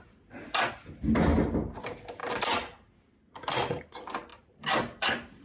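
Thumb turn of a newly fitted euro lock cylinder being turned back and forth, the mortice lock's bolt and latch clicking and clunking as they throw and retract. There are about eight sharp clicks, with one longer sliding stroke about a second in.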